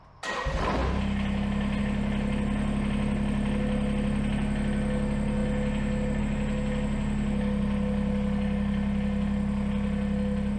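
Kubota BX23s tractor's three-cylinder diesel engine comes in abruptly about half a second in, then runs steadily at raised throttle, around 2000 rpm, dropping slightly near the end.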